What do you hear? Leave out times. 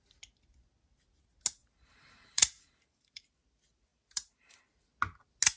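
Kizer Dukes folding knife flipped open and shut on its bearing pivot.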